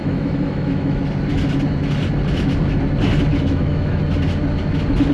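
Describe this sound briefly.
Wright StreetLite single-deck bus heard from inside the passenger saloon while under way.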